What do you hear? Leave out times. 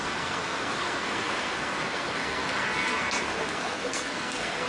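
Steady outdoor background noise, an even hiss, with faint voices and a few small clicks.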